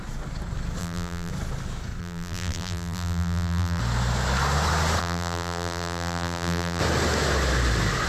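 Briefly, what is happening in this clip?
Jeep Wrangler engine pulling away, easing off.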